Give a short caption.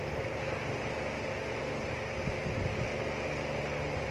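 Steady mechanical hum of room background noise, with a few faint low bumps.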